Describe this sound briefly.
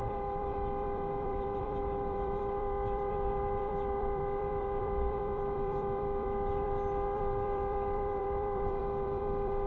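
Car horn held down without a break, one long steady blare sounding two notes together, over tyre and road noise: a drawn-out protest honk at another driver.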